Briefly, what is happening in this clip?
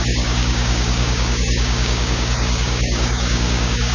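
Steady static hiss with a low electrical hum underneath: recording noise with no other clear sound.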